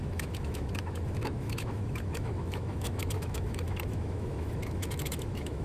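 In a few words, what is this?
hand tools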